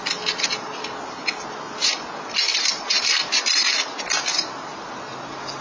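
Cat crunching dry kibble from a shallow metal pan: a run of faint, crisp crunches and clicks starting shortly after the beginning and stopping before five seconds in, densest in the middle.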